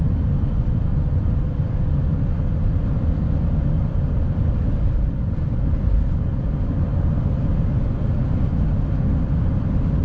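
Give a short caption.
Steady low rumble of tyre and engine noise inside a vehicle cruising at highway speed.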